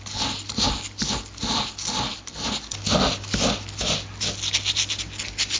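Fingers rubbing and pinching biscuit crumbs against the sides of a small glass cup, mixing in food colouring: an irregular run of quick rubbing strokes that stops shortly before the end.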